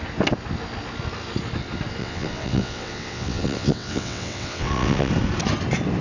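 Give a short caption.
Building-site machinery.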